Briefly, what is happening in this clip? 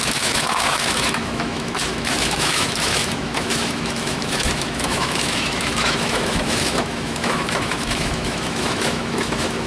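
Clear plastic bag crinkling and rustling in irregular bursts as it is pulled down off a large inkjet printer.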